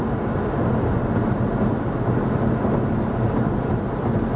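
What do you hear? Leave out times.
Steady road noise of a car cruising at highway speed: tyre roar on the pavement with a low engine hum, unbroken throughout.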